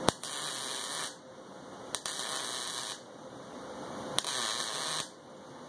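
Wire-feed welder laying three short welds on a steel frame: three crackling hisses of about a second each, each starting with a sharp click as the arc strikes.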